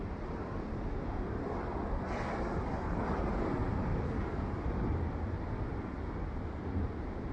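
Heavy storm-swell surf breaking on the beach as a steady rush, with one wave swelling louder about two and a half seconds in.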